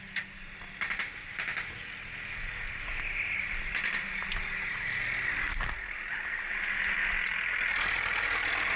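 Steady engine hum with scattered sharp snaps and clicks of airsoft gunfire and gear handling, one louder snap about five and a half seconds in; a hissing noise builds over the last few seconds.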